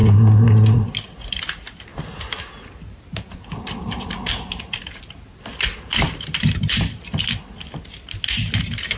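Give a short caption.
Plastic parts of a vintage G1 Kup Transformers figure clicking and snapping irregularly as it is transformed by hand.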